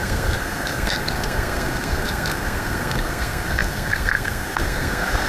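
Steady wind and water noise around a small boat on the sea, with scattered light clicks and ticks.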